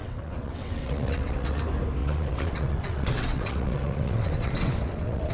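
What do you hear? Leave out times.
Ghost train car rumbling along its track in the dark, with scattered sharp knocks and clacks over the rumble.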